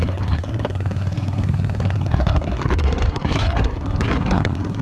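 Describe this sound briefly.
Harley-Davidson FXRP's V-twin engine running steadily as the motorcycle is ridden, with wind buffeting the microphone at times.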